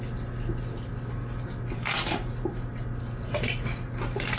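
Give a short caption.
A dog gnawing a raw chicken drumstick in a stainless steel bowl: scattered crunches, and clicks of bone and teeth against the metal.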